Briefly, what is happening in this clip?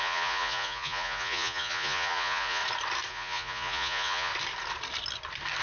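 Loose 9mm brass cases clattering and jingling against each other as they churn in the case sorter's feed hopper, a dense continuous metallic rattle.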